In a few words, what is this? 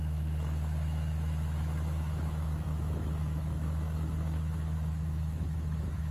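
aircraft engine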